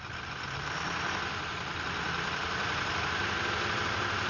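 2008 Ford 6.4 L Power Stroke V8 turbodiesel brought up from idle to about 1500 rpm. Its sound rises over the first second or so and then holds steady. The engine has heavy crankcase blow-by, with flow roughly doubling at 1500 rpm.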